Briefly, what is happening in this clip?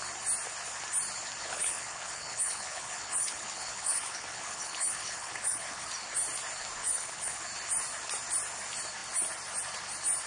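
Night insects chirping.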